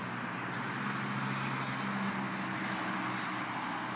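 Road traffic passing on a multi-lane road: a steady rush of tyres and engines with a low engine hum underneath.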